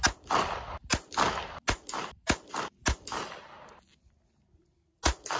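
Pistol fired six times: five shots about a second apart or less, then a last shot after a pause of about two seconds, each sharp crack followed by a short fading echo.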